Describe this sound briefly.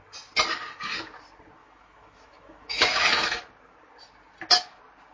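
Metal spatula scraping and knocking against the inside of a metal pressure cooker while stirring cooked rice.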